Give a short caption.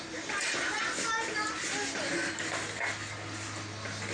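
Metal weight plates on a plate-loaded dumbbell clinking and knocking at irregular intervals as it is curled, over a steady low hum.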